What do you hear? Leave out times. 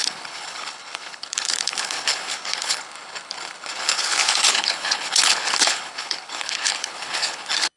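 A cheap stainless hunting knife working a thin wooden branch.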